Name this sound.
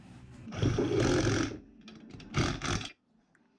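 power tool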